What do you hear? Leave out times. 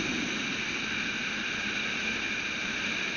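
Bell helicopter in flight, heard from inside the cabin: steady rotor and engine noise.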